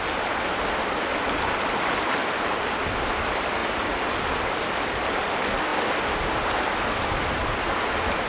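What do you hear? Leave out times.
River water running steadily over rocks and through shallow riffles.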